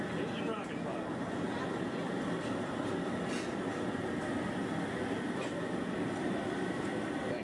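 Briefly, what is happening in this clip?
Steady rushing noise of a high-pressure propane jet cooker burning under a large crawfish boil pot, with indistinct voices of people talking around it.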